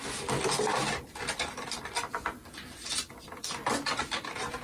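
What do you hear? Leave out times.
Irregular small clicks, taps and scratchy rustles of things being handled on a desk, with no steady rhythm.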